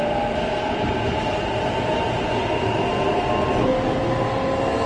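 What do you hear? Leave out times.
Sanyo Electric Railway 6000 series electric train heard from inside the car as it accelerates: the inverter-driven traction motors whine in several tones rising together.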